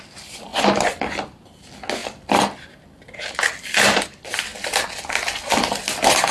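A small yellow postal packet being handled and opened by hand: irregular rustling and crinkling of the packaging, with one sharp click about four seconds in.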